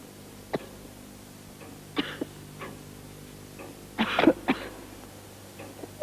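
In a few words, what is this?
cough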